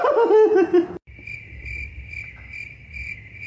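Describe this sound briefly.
A brief burst of laughing.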